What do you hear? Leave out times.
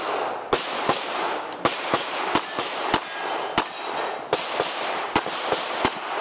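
Springfield XDm 5.25 9mm pistol fired in quick strings of shots.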